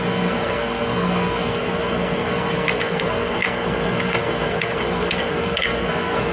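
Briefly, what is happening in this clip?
Steady mechanical hum, like a room fan.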